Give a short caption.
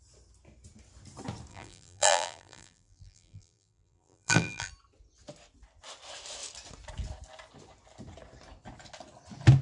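Handling sounds of dog feeding: dry kibble rattling in a stainless steel bowl and the metal bowl knocking and ringing against hard surfaces.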